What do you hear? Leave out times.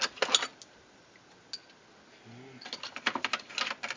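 Ratchet wrench clicking in three quick bursts of rapid clicks, loosening screws on a reel-to-reel recorder's chassis.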